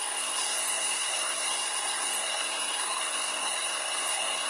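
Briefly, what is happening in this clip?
Vintage Karger lathe running steadily with a high whine, while abrasive paper rubs against the spinning drill-chuck arbor to polish its taper.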